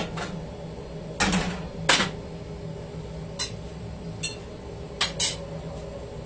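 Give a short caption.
Kitchen things being handled: scattered short knocks and clicks.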